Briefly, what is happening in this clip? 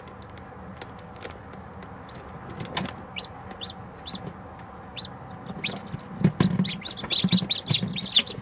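Newly hatched chicks peeping inside an incubator over a steady hum, with scattered light clicks.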